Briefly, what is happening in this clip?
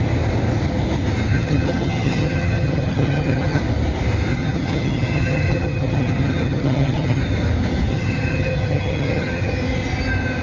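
Long double-stack intermodal freight train rolling past, its wheels squealing in several wavering high tones over the steady rumble of the cars.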